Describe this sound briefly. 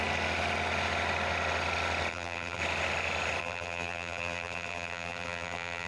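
Sugarcane harvester's diesel engine and cutting machinery running steadily under load with a deep hum, growing louder as the machine comes closer.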